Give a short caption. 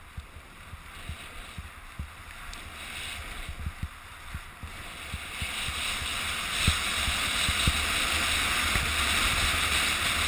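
Rushing wind on the microphone and the hiss and scrape of sliding fast over snow on a downhill run, with scattered low bumps.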